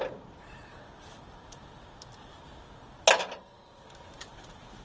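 Scattered light metallic clicks and one louder clank about three seconds in: hand tools working on the brake-line bracket bolt under the car.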